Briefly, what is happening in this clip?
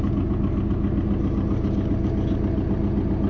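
Boat engine running at a steady speed.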